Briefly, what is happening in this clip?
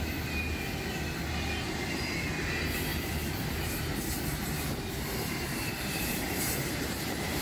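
CN AC44C6M diesel locomotive rumbling as it approaches.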